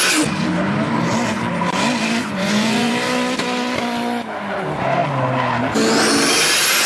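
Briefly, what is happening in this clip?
Nissan S13 drift cars at full throttle in a tandem drift.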